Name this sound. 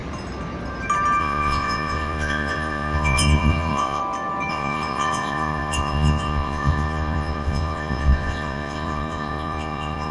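wind chime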